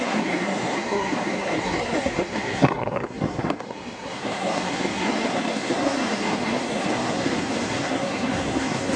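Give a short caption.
Freight cars of a long mixed freight train (flatcars, boxcars, covered hoppers) rolling past close by: a steady rumble and clatter of steel wheels on the rails. A thin high wheel squeal comes and goes as the cars take the curve.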